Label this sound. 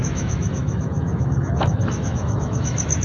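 cricket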